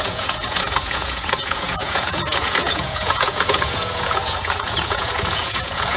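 A bowlful of Pekin ducklings peeping, with many small clicks and scratches of their feet and bills on the metal bowl, and a sharper knock about two and a half seconds in.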